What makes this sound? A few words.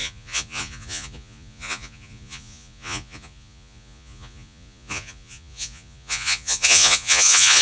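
trading cards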